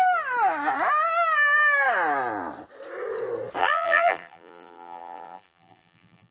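Spotted hyena crying out in pain while an African wild dog bites its nose: loud, high, wavering squealing cries, first a long one that dips and rises again, then a shorter one about three and a half seconds in, followed by a quieter low rattling near the end.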